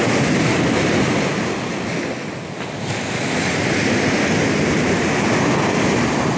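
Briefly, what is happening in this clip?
Sea surf washing onto a sandy beach, the noise swelling and easing back as each wave comes in.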